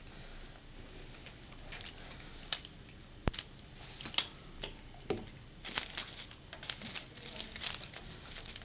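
A hand rummaging in an Easter basket: plastic crinkling and rustling with scattered sharp clicks. It gets busier from about five and a half seconds in.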